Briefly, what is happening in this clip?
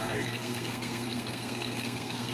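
Burgers sizzling in a frying pan on a stove.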